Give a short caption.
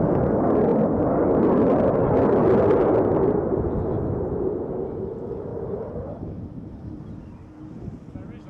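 A Spitfire's piston engine drones through display manoeuvres, its pitch slowly shifting as it turns.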